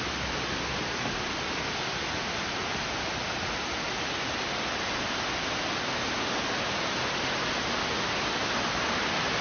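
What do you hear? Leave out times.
Steady rushing of a waterfall, a loud even hiss of falling water with no break.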